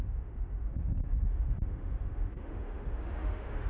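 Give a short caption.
Jet airliner engine noise.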